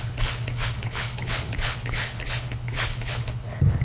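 Hand trigger spray bottle misting water: a quick, even run of short hissing spritzes, about four a second, with the trigger mechanism working. A single low thump comes just before the end.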